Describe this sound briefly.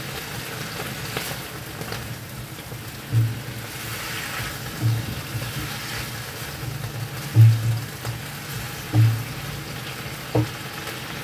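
Floured chicken pieces deep-frying in hot oil in a wok, a steady sizzle throughout.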